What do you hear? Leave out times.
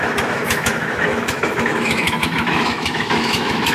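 Engine of a tube-well boring rig running steadily, with a fast, dense clatter over its hum.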